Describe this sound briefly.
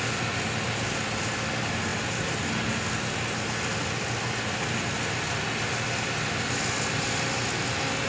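Hitachi hydraulic excavator's diesel engine running steadily as the crawler moves across mud.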